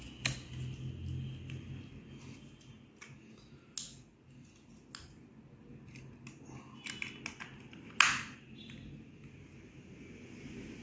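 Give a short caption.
Light clicks and taps of small plastic parts being handled: the plastic controller box of an LED string light being fitted back together.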